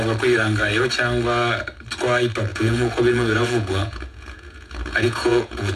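Speech only: one voice talking, with a short pause about three and a half seconds in.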